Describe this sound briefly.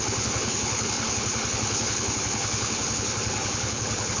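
Band saw mill running steadily, a constant high whine over a fast low throb of its drive.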